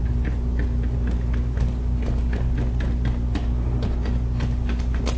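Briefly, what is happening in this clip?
Paintbrush dabbing against a canvas while laying on acrylic paint.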